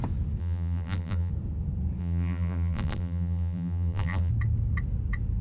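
Inside a Mitsubishi Outlander PHEV: several sharp clicks from the steering-wheel controls, then the dashboard warning chime beeping six times, about three a second, over a steady low hum.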